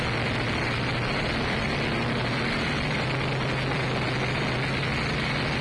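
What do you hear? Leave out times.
Motor and propeller of a radio-controlled model aircraft heard close up from its onboard camera: a loud, steady drone with a held high whine over rushing wind noise.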